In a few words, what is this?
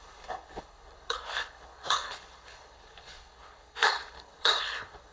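spoon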